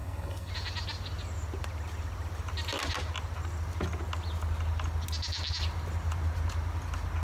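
Bleating from nearby livestock twice, the clearer call near the end, with a few sharp knocks of the timber wall frame being handled, the loudest about two and a half seconds in.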